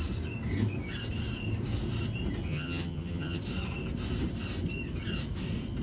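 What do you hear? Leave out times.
A tram running along, heard from inside the car: a steady low rumble of steel wheels on the rails, with short high wheel squeals here and there.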